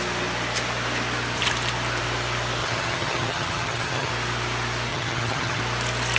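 Running, bubbling water and a steady low hum of hatchery tank plumbing and aeration. From about six seconds in, a dip net splashes as it scoops fish out of a tank.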